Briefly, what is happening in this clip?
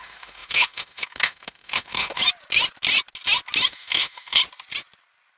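Sped-up clatter of a wooden shipping crate being taken apart with a cordless drill: a rapid run of clicks and knocks from screws, bolts and plywood panels.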